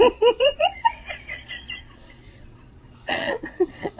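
A person laughing in quick high-pitched bursts, about five a second, trailing off after a second or two. Laughter breaks out again near the end.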